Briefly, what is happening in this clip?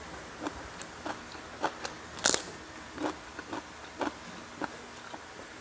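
Close-miked chewing and biting of crunchy food, fried catfish and raw vegetables.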